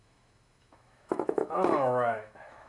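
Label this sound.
voice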